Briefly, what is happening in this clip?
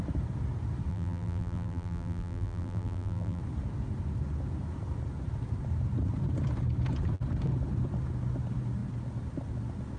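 Steady engine and road noise heard from inside a moving car's cabin.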